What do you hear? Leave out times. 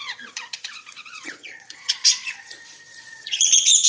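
A flock of caged budgerigars chirping and chattering.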